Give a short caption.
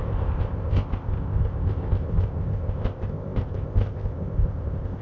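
Steady low rumble of riding a bicycle over city pavement, with scattered clicks and rattles.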